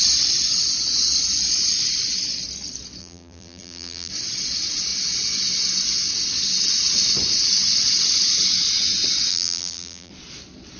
single track studio recording with 30” rainstick played to emulate the sound of a tranquil surf, recorded at 6-feet, centered, at Soundwell home studio, Boise Idaho USA, on Zoom H4 mic